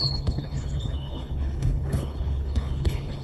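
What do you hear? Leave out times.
Irregular soft taps of a football being rolled and touched with the boot, over a low steady hum.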